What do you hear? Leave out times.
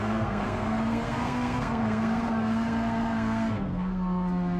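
Subaru BRZ drift car's engine held at high revs through a drift with the tyres screeching, heard from inside the cabin.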